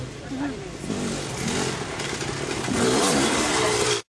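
Dirt bike engine revving on a steep climb, getting louder about three seconds in as the bike comes close, with spectators' voices over it.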